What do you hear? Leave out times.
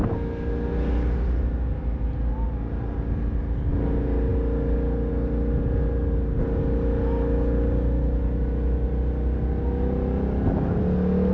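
Ford Mustang GT's 5.0-litre V8 running under way, heard through the open-top cabin with wind and road noise.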